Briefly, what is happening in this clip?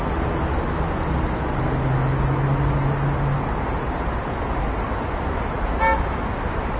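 Road traffic passing steadily on a busy city road.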